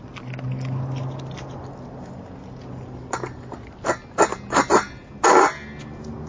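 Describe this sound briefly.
A large dog eating a raw meal of meat and chicken bones, chewing with three short bursts of loud, sharp crunches and clicks.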